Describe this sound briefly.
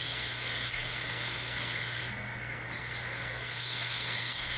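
A short click.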